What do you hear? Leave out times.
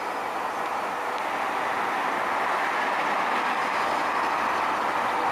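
Class 20 diesel locomotive, with its English Electric V8 engine, running as it approaches slowly along the track.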